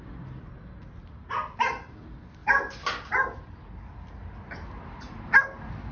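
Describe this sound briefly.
A dog barking off and on: about ten short barks, some in quick pairs and threes.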